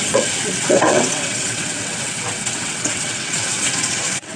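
Sliced onions sizzling in hot oil in an aluminium pressure cooker, with a wooden spatula stirring them at first. The sizzle is steady and drops away abruptly near the end.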